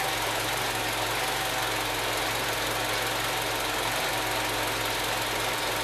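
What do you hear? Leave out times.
A Nissan car engine idling steadily under the open hood as it warms up.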